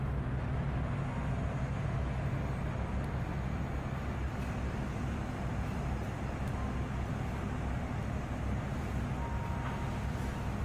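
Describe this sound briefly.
Steady low hum of a commercial kitchen's ventilation and extractor hoods, with a few faint taps of a chef's knife on a cutting board.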